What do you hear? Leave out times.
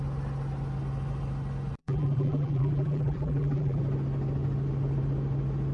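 Helicopter engine and rotor drone heard inside the cabin: a loud, steady low hum with fainter overtones.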